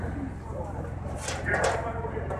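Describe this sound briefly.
Voices talking on and off, with a few sharp knocks.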